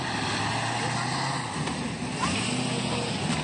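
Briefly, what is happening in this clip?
Supercharged V8 of a first-generation Chevrolet Camaro held at high revs through a burnout, the rear tyres spinning.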